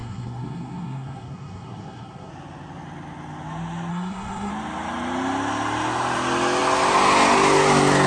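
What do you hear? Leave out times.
A car engine holding high revs.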